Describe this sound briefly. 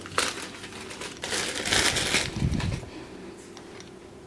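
Plastic packaging bag crinkling as it is handled and opened and a coiled power cable is pulled out.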